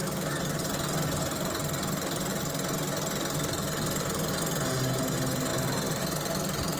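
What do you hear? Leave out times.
Machinery of a spinning teacup-style children's ride running with a steady, rattling rumble as the cars turn around the rotating platform.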